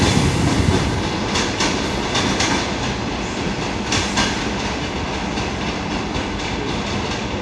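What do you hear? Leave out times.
Passenger coaches rolling past, their wheels clacking over the rail joints in a steady run of clicks over a rumble.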